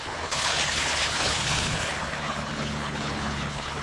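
A steady low engine hum, with a rushing hiss that sets in suddenly about half a second in and fades over the next couple of seconds.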